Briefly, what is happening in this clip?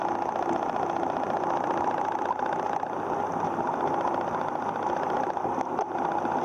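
Steady mechanical hum, with a few faint clicks.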